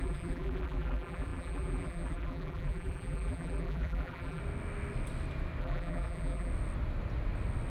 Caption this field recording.
The square outside the station area, The town's environmental sounds, Train traveling through, Binaural recordings, Zoom H4n+ Soundman OKM II